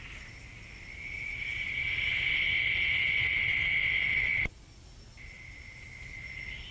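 Night insects trilling: a steady high-pitched trill that swells louder over a few seconds, breaks off suddenly just past four seconds in, then comes back fainter.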